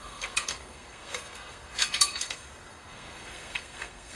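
Metal tools and fittings clicking and clinking against engine parts as fuel injector fittings are checked and tightened by hand. The sharp clicks come in small clusters, the loudest about two seconds in, with a quieter spell before a final click near the end.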